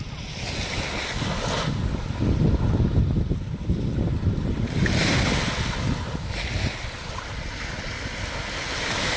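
Small waves breaking and washing up onto a sandy beach, the wash swelling and fading every few seconds, with wind rumbling on the microphone underneath.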